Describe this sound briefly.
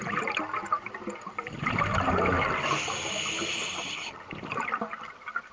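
Scuba regulator breathing heard underwater.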